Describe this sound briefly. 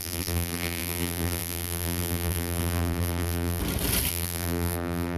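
Dried green peas sliding and rattling out of a plastic bag into an aluminium pot, with the thin bag rustling as it is handled.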